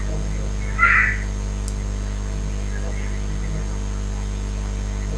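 Steady electrical mains hum, with one brief louder sound about half a second in.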